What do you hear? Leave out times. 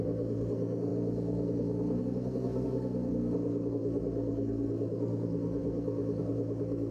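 Nissan GT-R R35's twin-turbo V6 idling steadily, with no revs.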